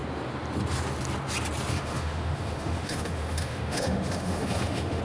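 Plastic wrapping on a washing machine rustling and rubbing as it is handled, with scattered clicks; the sharpest click comes about four seconds in.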